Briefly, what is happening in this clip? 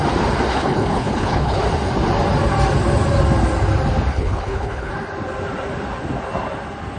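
An NJ Transit commuter train of Comet V coaches passing through a station, wheels running over the rails.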